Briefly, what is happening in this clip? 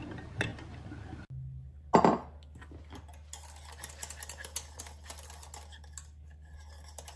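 Whisk wires clicking rapidly against a stainless steel saucepan as thickened egg-yolk custard cream is stirred.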